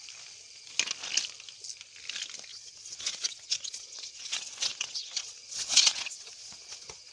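Rustling and crackling of grass and weeds as a hand searches through them for golden apple snails, in irregular bursts, the loudest about five and a half seconds in.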